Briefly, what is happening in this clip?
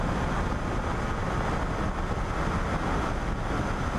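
Flexwing microlight trike's engine and pusher propeller running steadily in level flight, a constant drone mixed with a dense rush of air.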